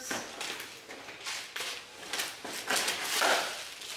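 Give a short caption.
Grocery packaging being handled on a kitchen counter: cardboard boxes and plastic wrappers rustling, scraping and knocking in a string of short, irregular sounds.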